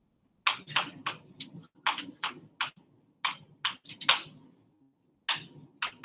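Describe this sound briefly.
Writing by hand on a hard board: clusters of quick taps and short scratches as each letter is stroked on, with brief pauses between words.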